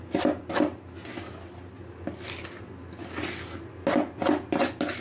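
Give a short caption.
Large spoon scraping and knocking against a mixing bowl as cake batter is scraped out into round cake pans.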